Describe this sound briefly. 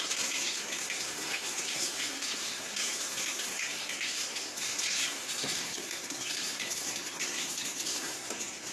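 Heavy rain falling outside: a steady hiss with dense patter and sharp drips of runoff water.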